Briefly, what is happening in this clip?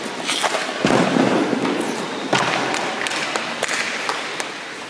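Ice hockey shooting drill: hockey sticks cracking on pucks and pucks striking a goalie's pads.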